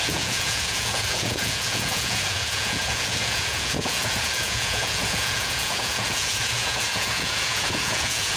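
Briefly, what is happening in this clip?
Moving passenger train heard from the carriage: a steady rumble of the running train with irregular clacks of the wheels over the rail joints.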